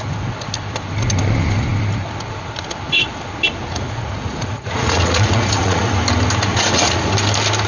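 Plastic wrapper of a new motorcycle oil filter crinkling and tearing as it is opened by hand, starting about halfway through, over a steady low hum. A couple of light clicks come before it.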